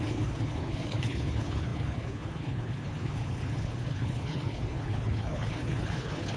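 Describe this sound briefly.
Steady low mechanical rumble in the background.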